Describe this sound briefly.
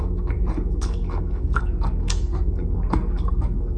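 Close-miked chewing of a Kool-Aid pickle spear (a dill pickle soaked in Kool-Aid): irregular crunches and wet clicks as it is bitten and chewed.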